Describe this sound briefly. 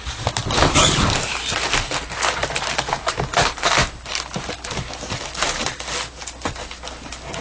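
A cardboard box being cut open and handled: scissors snipping and scraping through packing tape, tape peeling, and cardboard flaps rustling and scraping. There are a few dull thumps as the box is shifted.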